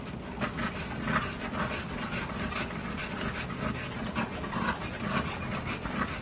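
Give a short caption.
American Bully dog panting steadily with its mouth open as it walks on a running treadmill.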